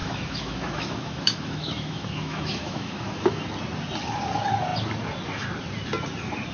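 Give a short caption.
A chicken clucking now and then over a steady background hum, with two sharp clicks of a metal spoon against a ceramic bowl.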